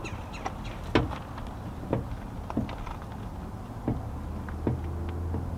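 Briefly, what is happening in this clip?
Irregular plastic clicks and knocks as the stator of a washing machine's direct-drive motor is wiggled and pulled off its mount.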